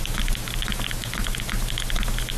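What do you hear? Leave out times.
Fast, continuous typing on a Keycult No. 2/65 custom 65% mechanical keyboard fitted with lubed and filmed H1 switches, lubed Durock stabilizers and GMK keycaps: an unbroken stream of keystroke clacks.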